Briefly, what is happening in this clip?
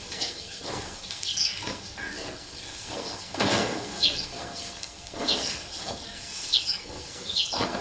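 Wooden spatula scraping and tapping against a wok while chopped garlic and shallots are stir-fried in oil, in irregular strokes.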